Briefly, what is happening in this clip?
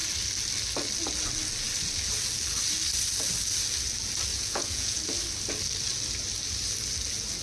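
Bitter gourd, onion and tomato curry sizzling steadily in a pan while a spoon stirs it, clinking and scraping against the pan.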